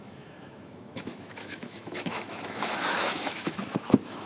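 Packing material and cardboard rustling and scraping as the box is handled. The rustling starts about a second in and grows louder toward the middle, with one sharp knock about four seconds in.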